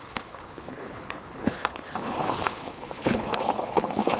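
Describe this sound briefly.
Mulch poured from a flexible rubber tub bucket onto a garden bed: irregular rustling and crackling as it slides out and lands on the soil, with scattered small clicks.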